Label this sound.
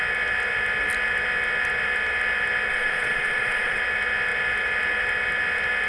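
CNC simulator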